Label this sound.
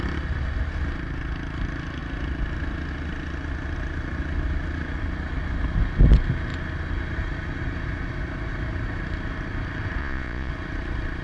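motorcycle engine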